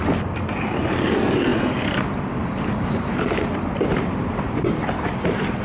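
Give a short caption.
Honeycomb kraft-paper packing wrap and plastic packaging being handled and pulled open by hand.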